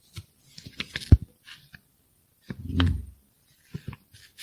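Paper rustling and small clicks as a printed booklet is handled and its pages moved, with one sharp knock about a second in.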